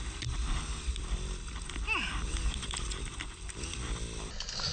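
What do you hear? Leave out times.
Motorcycle engine running with its revs rising and falling again and again over a low rumble, with scattered knocks and rattles.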